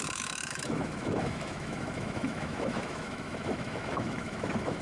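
Boat engine idling under wind noise. In the first second a short hiss comes from the fishing reel's drag giving line to a hooked amberjack pulling on the bent rod.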